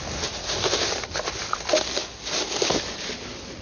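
Black plastic trash bag rustling and crinkling as a tufa planter is worked free of its bag-lined cardboard mold, with a few short knocks from handling the planter between about two and three seconds in.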